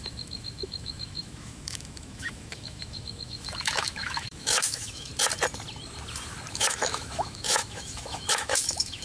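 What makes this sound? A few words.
knocking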